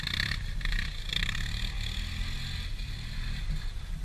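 Distant off-road vehicle engine running over a steady low rumble.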